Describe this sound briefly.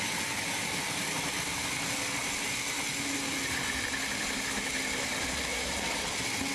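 Märklin model train running on the layout's track: a steady mechanical hum and rumble with a thin high whine over it and a lower tone that comes and goes.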